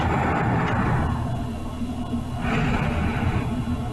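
A woman's slow, soft breathing, faint and close to the microphone: two breaths about a second each, the second starting about two and a half seconds after the first, in the even rhythm of someone sleeping.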